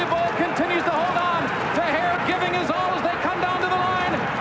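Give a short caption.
A man's voice talking fast and almost without pause, a track announcer calling a horse race as it runs.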